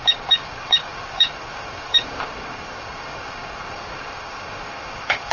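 Five short high beeps from a ToolkitRC M6D AC battery charger as its thumb wheel is turned through the battery-type menu, then two clicks near the end.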